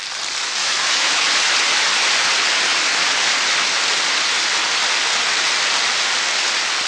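Studio audience applauding at the end of a symphony performance, heard on a 1950 radio broadcast recording. The applause swells over the first second and then holds steady.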